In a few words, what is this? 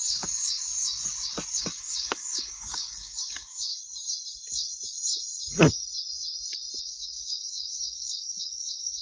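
insects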